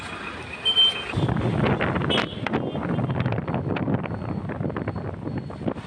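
Busy road traffic with motorbikes and auto-rickshaws; from about one and a half seconds in, a much louder, rough low rumble takes over, like a vehicle passing close.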